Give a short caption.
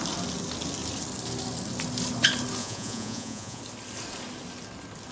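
Water spraying and splashing steadily.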